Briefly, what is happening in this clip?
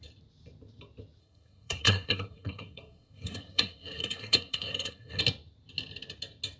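Metal parts of a vintage pencil sharpener clicking and clinking as its nickel-plated crank and cutter assembly is fitted into the cast frame by hand.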